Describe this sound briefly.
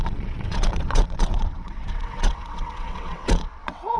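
Mountain bike descending a dirt trail: a steady rush of wind on the microphone and tyres rolling over dirt and gravel, with frequent sharp clicks and rattles as the bike goes over bumps.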